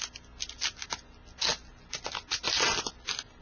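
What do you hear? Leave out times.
Baseball trading cards being flicked and shuffled in the hands: a string of sharp card snaps.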